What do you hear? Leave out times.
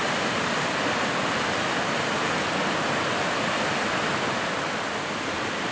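Steady rush of water in a mountain river.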